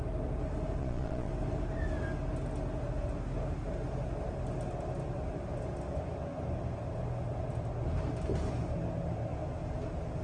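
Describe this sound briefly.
Scania L94UB city bus on the move, heard from inside the passenger saloon.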